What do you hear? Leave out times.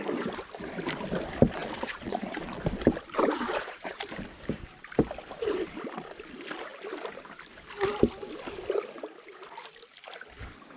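Paddles dipping and splashing through the water beside a small paddled river boat, in irregular strokes with occasional sharp knocks.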